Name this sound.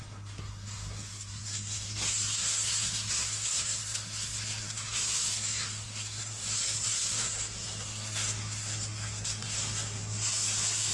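plastic bag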